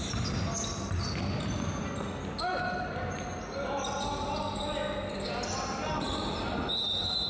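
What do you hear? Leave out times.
Basketball game in a large gymnasium: a ball bouncing on the hardwood court amid players' and spectators' voices, all echoing in the hall.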